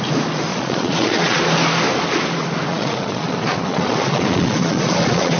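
Fishing boat at sea: the engine runs with a steady low hum under the wash of water and wind buffeting the microphone, with one sharp click about three and a half seconds in.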